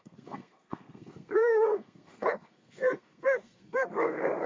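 Sled dogs barking: one longer bark about one and a half seconds in, then four short barks about half a second apart. Near the end comes a loud burst of rough noise lasting most of a second.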